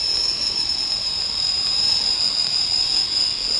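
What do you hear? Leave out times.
Micro electric RC helicopter's motor and rotors running with a high whine.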